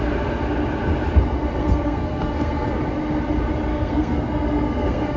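Cabin running noise of a JR E233-series electric commuter train: a steady rumble of wheels on the rails with a faint steady hum.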